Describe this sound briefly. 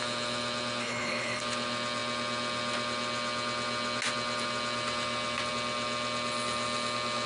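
Steady electrical mains hum with a stack of buzzing overtones.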